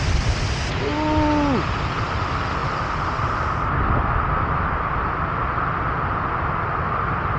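A large waterfall in full flow: a loud, steady rush of falling water with a deep low rumble underneath.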